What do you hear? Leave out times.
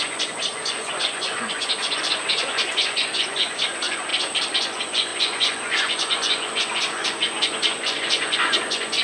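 A continuous fast rattling chorus of rapid even pulses, under a steady high whine. A few short calls come through.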